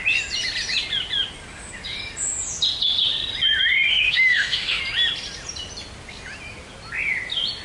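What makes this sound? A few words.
bird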